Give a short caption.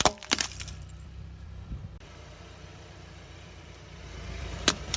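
A car tyre rolling over and crushing plastic and rubber toys: several bouts of crackling and snapping plastic.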